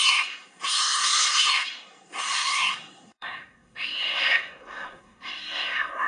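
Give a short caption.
Cats meowing and yowling loudly: distress calls from cats being restrained for an injection.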